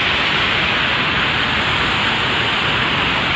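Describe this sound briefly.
Water splashing in a fountain: a steady, even rushing hiss that does not change.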